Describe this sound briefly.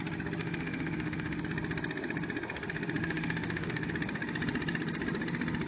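Kubota RT120 single-cylinder diesel engine on a two-wheel walking tractor running steadily while its cage wheels push through deep paddy mud, growing louder as the tractor comes closer.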